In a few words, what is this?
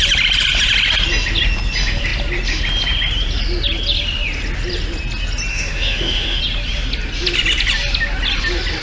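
songbird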